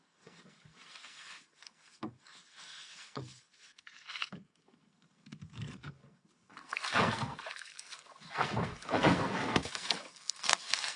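Canoe coming ashore. Paddle strokes swish through the water, with a short knock on the hull about every second. Then louder scraping, rustling and bumping as the canoe noses into the brushy bank and the paddler climbs out.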